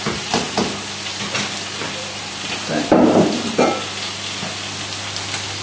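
Steaks searing in a very hot frying pan, sizzling steadily, with a few short knocks against a pan, the sharpest about three seconds in.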